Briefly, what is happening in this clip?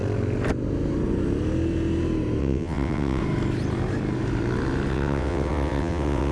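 An ATV engine runs while riding a trail, its pitch rising and falling with the throttle.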